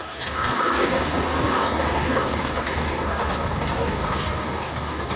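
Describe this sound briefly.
Heavy diesel earthmoving machinery running steadily under load.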